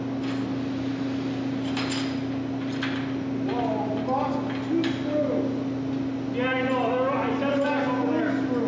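A few sharp metallic clicks and knocks, from aluminum extrusion framing being handled and fitted, over a steady low hum.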